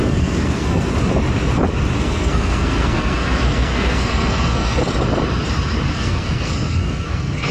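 Diesel freight locomotives passing close by at slow speed, engines rumbling steadily, followed by the wagons rolling past, with a couple of sharp knocks from the running gear.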